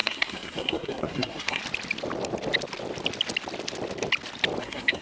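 Paddle strokes on an Anfibio Rebel 2K packraft: water splashing and dripping off the paddle with swells of splashing about once a second, and wind buffeting the microphone.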